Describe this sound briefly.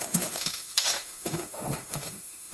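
Small metal watch parts and a stainless steel mesh cleaning basket clinking and rattling as gloved fingers handle them, in many quick light clicks.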